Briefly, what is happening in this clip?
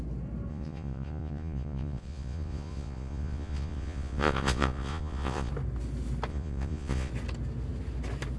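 Steady low hum inside a Shinkansen carriage, with a plastic carrier bag rustling and being handled.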